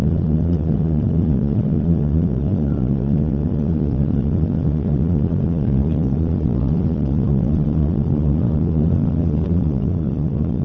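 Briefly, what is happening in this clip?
Steady cabin roar inside an Airbus A340 climbing after takeoff: the four-engined jet's engine noise and the rush of air past the fuselage, heaviest in the low range.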